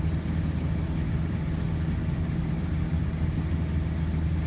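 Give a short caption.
Light aircraft's engine and propeller running steadily in flight, heard from inside the cockpit as a loud, even drone.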